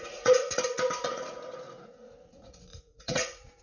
Sound effects > Objects / House appliances
METLImpt-Samsung Galaxy Smartphone, CU Hubcap, Drop, Spin Nicholas Judy TDC
A hubcap dropping and spinning.
Phone-recording, drop, spin, hubcap